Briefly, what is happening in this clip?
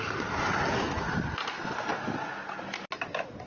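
Skateboards on a concrete skatepark: urethane wheels rolling over the concrete, broken up throughout by sharp clacks and slaps of tails popping and boards hitting the ground.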